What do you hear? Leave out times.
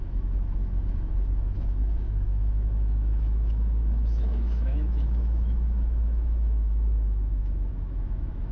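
Troller 4x4's engine and road noise heard from inside the cabin while driving through town.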